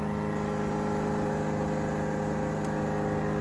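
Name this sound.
diesel engine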